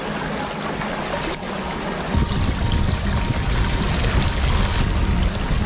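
Mountain stream splashing over rocks, with water running into a plastic bottle held in the current to fill it. A steady rushing that turns deeper and fuller about two seconds in.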